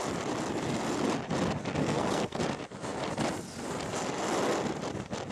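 Strong wind gusting and buffeting the microphone, a rough roar that swells and dips irregularly.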